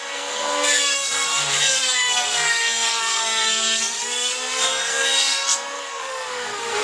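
Electric hand planer running and shaving the wooden slats of a bench seat, a steady whine that sags and recovers in pitch as the blade is pushed along the wood.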